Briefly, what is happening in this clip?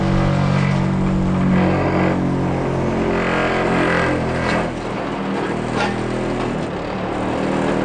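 Liebherr 946 excavator's diesel engine running under hydraulic load, its pitch rising and falling as the machine works.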